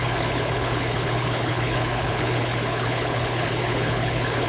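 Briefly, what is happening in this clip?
A bank of 35mm slide projectors running, their cooling fans giving a steady hum with a strong low mains-hum tone.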